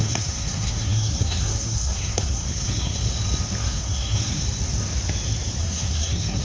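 Crickets trilling steadily in a grassy field, with a few faint short high chirps over the top.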